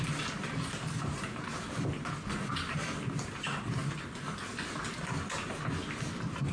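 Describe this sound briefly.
Golden retriever puppies suckling from their mother, a run of irregular sucking and smacking clicks.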